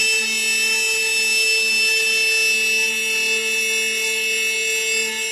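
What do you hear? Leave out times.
CNC router spindle cutting a groove into a wooden serving board: a steady whine made of several held tones over a hiss, unbroken as the gantry moves the bit along.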